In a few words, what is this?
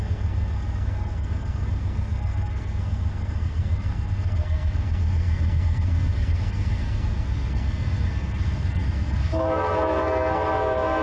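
train horn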